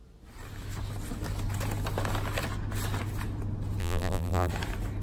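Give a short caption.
Sheets of paper rustling and shuffling as they are handled and passed over a folder, with a low steady hum underneath.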